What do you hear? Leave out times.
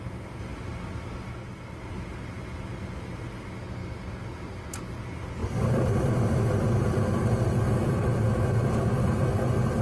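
Gas furnace lighting.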